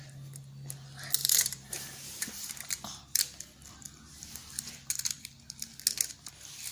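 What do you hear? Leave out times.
A Bichon Frisé chewing and gnawing on a plastic baby pacifier: irregular clicks and crunches of teeth on plastic.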